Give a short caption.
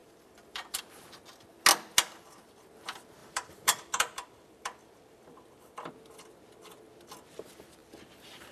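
Irregular light clicks and metallic taps, a few sharper than the rest, of mounting bolts being handled and started by hand into a car's radiator support.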